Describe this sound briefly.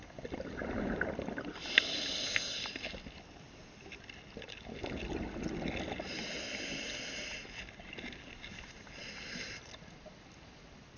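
Scuba diver breathing through a regulator underwater.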